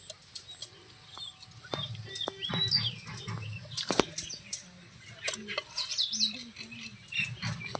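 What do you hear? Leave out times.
Small birds chirping in quick runs of short, falling chirps, with scattered soft clicks and wet squelches from a hand mixing whole fish in thick masala paste.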